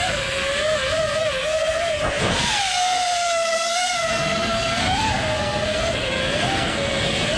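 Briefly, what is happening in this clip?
Brushless motors and props of a 6S FPV racing quadcopter (Emax ECO II 2306 1700kv motors, Gemfan 51466 props) whining, the pitch wavering and jumping up sharply a few times as the throttle changes, with wind rush on the onboard camera.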